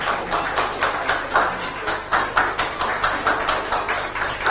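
Light applause from a small audience: many separate hand claps at an uneven pace.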